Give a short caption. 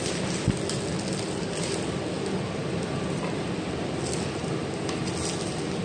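A semolina pancake frying in a little oil on a nonstick pan, with a steady faint sizzle. A wooden spatula scrapes and knocks against the pan a few times.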